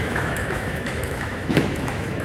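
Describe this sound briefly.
Table tennis ball clicking off paddles and table.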